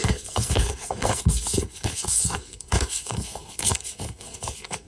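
Paper rustling and a few light knocks and clicks as a folded album poster and printed inclusions are handled and set down on a tabletop, with the sharpest click about three seconds in.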